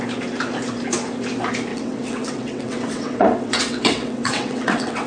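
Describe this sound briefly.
A thick, wet mixture of cream cheese, chicken broth, ham and shredded cheddar being stirred in a bowl, making a run of small squishes and clicks.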